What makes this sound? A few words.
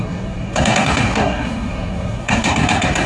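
demolition hammer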